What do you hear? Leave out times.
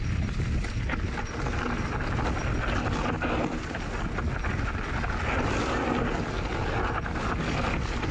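Mountain bike rolling fast down a rocky dirt singletrack: tyres crunching over dirt and stones, and the bike and its handlebar bags rattling with each bump, under a steady rumble of wind on the helmet microphone.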